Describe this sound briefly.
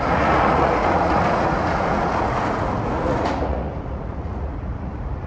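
A clock ticking steadily and quietly over a faint hum.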